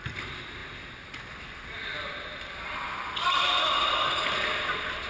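Echoing sports-hall sound of an indoor futsal game. A dull thud of the ball being kicked comes a fraction of a second in. From about three seconds in, players' footsteps, shoe squeaks and calls grow louder as they crowd around the ball.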